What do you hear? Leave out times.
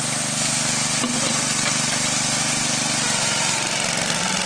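Small engine on a BLOTTER water-removal roller machine running steadily.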